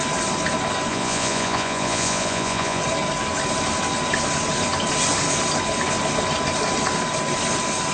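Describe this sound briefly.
LG VC2 front-loading washer-dryer taking in water for its final rinse: a steady rush of water pouring into the drum over the wet duvet, with a thin constant tone running beneath it.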